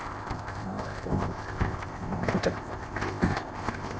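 Small packets, paper and plastic rustling and clicking as they are picked through by hand, with a few short, low, steady hums or coos underneath; a longer one begins near the end.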